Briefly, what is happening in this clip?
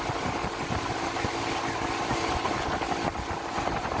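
A speedboat's engine drones steadily while the boat runs at speed, over the rush of water along the hull. Wind buffets the microphone throughout.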